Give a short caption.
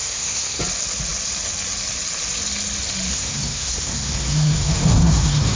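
Coated chicken pieces deep-frying in a pot of hot oil, sizzling steadily, with a few low thumps.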